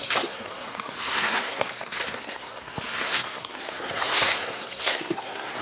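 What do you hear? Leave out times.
Oars of a one-person Bark 210 inflatable rowing boat pulling through the water.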